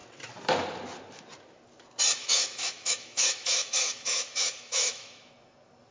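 Compressed-air powder-coating gun firing powder in short hissing puffs, about a dozen in quick succession at roughly four a second, after a single sharp click about half a second in.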